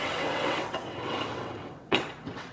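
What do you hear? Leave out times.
A large aluminum plate set down on an aluminum extrusion frame: a clank as it lands.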